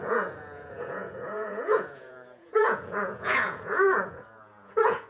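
Dog growling and giving short barks in a string of bursts while tugging on a toy in play.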